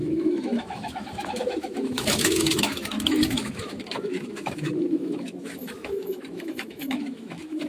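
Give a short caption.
Homer pigeons cooing over and over, several calls overlapping and wavering in pitch.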